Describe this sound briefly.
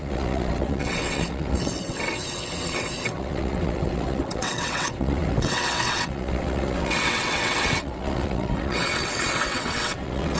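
An 8-inch bench grinder running.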